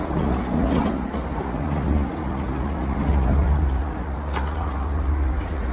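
Street traffic: a motor vehicle's engine running slowly close by, a steady low rumble that swells about three seconds in. A short click sounds a little past four seconds in.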